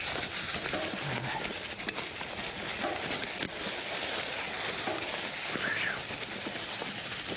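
Mountain bike rolling fast down a dirt trail covered in fallen leaves: a steady rush of tyre and leaf noise with the bike's frame and parts rattling and knocking over bumps. Two brief high squeaks come through, one just after the start and one near the end.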